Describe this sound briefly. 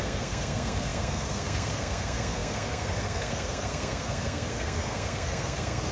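An engine idling steadily, a low even rumble with no change in speed.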